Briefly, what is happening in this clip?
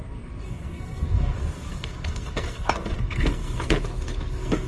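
Maxxis tubeless mountain-bike tire being worked on its rim, with scattered knocks and clicks.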